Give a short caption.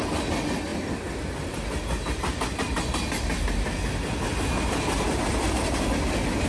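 Freight train of covered hopper and tank cars rolling past on steel wheels.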